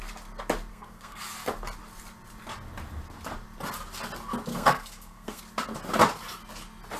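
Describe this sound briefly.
Cardboard trading-card hobby boxes being handled and moved on a wooden desk: scattered light knocks and scuffs.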